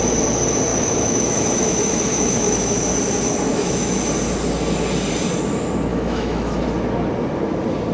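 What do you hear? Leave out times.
Tokyo Metro Marunouchi Line subway train running between stations, heard from inside the car: a steady rumble of the wheels on the rails.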